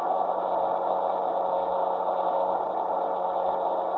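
Steady, muffled, distorted noise of an FPV video receiver's audio channel, with a faint steady hum under it.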